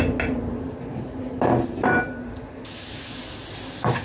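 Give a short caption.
A wooden spoon knocks and scrapes against a nonstick frying pan while peeled shrimp are tipped in from a bowl and stirred. There are scattered sharp clacks.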